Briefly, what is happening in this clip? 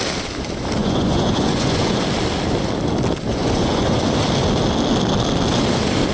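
Skis scraping and hissing over packed snow with wind rushing over the microphone during a downhill run.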